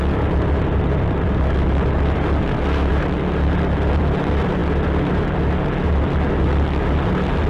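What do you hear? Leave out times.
CFMoto UForce 600 side-by-side's single-cylinder engine pulling steadily while driving along a dirt trail. It is a loud, constant drone that holds the same pitch throughout.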